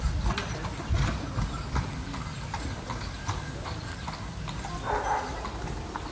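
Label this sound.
horse hooves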